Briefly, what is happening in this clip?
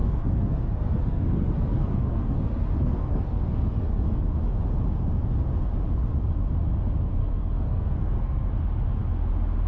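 Car driving along a street: steady low rumble of road and wind noise.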